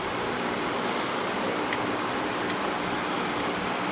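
Electric floor fan running, a steady whooshing rush with a faint hum under it. Two faint light ticks, about two seconds in and again shortly after, from a small hand tool at the fender.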